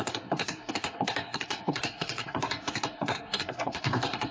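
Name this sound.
tap dancing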